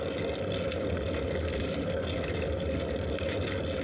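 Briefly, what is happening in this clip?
Steady rumble of wind and motion noise on a moving action camera's microphone.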